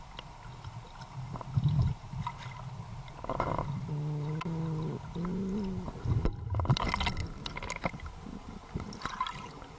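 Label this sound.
water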